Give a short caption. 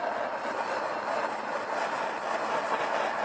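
Hose-fed propane torch burning with a steady rushing hiss as its flame is played over a bamboo cane to heat-treat it.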